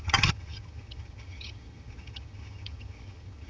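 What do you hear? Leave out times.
Fly reel's click ratchet buzzing in short bursts as line is pulled off the spool by hand.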